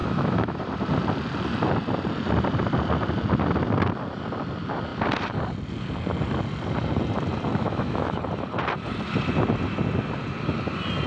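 Wind rushing over the microphone with the road noise of a vehicle travelling along a highway, with a few short louder swells.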